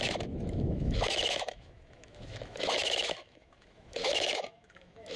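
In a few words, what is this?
airsoft gun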